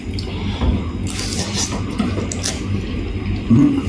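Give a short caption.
Clinks and clatters of forks and plates on a dining table during a meal.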